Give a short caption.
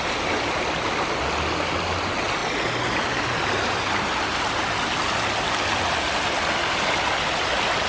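Shallow creek rushing steadily over rocks and riffles.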